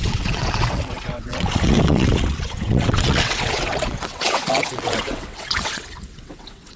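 Wind buffeting the microphone, loudest over the first few seconds, while a hooked largemouth bass splashes at the surface. Later come scuffing, crunching steps on snow-covered shore rocks as the fish is reached at the water's edge.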